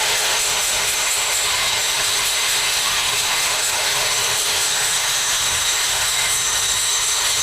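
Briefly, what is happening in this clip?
High-speed die grinder porting an aluminium cylinder head, a steady high whine with a grinding rasp from the cutter on the metal.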